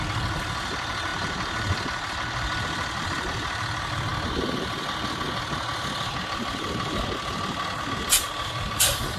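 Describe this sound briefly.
A 2005 Freightliner Business Class M2 truck tractor's diesel engine idling steadily.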